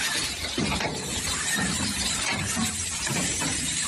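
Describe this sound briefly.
Automatic gasket-to-lid assembly machine running, with steady mechanical noise and irregular sharp clicks and clacks from its pneumatic grippers and slides as they pick and press silicone O-rings into the lids.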